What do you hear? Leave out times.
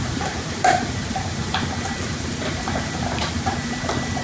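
Dog gnawing a chew stick held between its paws: faint, irregular clicks of teeth on the chew.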